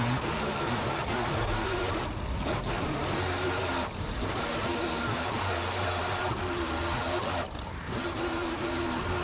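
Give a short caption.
Petrol handheld leaf blower running steadily at high throttle, blowing grass clippings off lawn and footpath; the sound changes abruptly several times.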